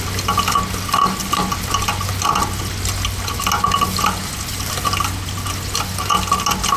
backyard - backyard, rain drops in eaves gutter
quiet sunday, it's raining, rain drops falling down the eaves gutter, playing the sound of this afternoon. 10.08.2008 17:00
berlin